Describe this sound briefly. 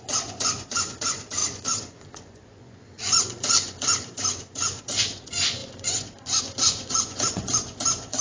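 Plastic trigger spray bottle misting water onto potted plants.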